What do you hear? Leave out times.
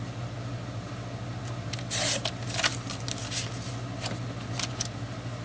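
Paper and cardstock being handled on a cutting mat: irregular rustling, sliding and light clicks.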